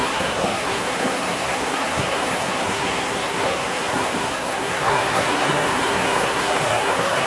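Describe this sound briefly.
Shallow jungle stream rushing over rocks and small rapids, a steady rush of water that shifts in loudness and tone at a few points.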